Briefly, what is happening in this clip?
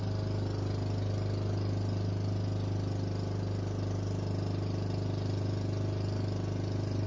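Motorized outrigger boat's engine running steadily under way, a loud, even drone with a strong low hum.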